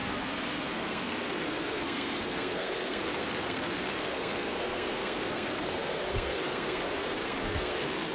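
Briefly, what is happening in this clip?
Brushless electric motor and propeller of a ZOHD Dart XL RC plane (Sunnysky 2216 1250KV) humming steadily in flight.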